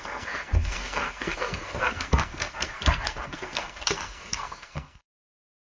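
Husky's paws and claws clicking on wooden deck boards, with panting, as the dog walks in through a doorway. The sounds are a quick, irregular run of sharp clicks and knocks, and they cut off suddenly near the end.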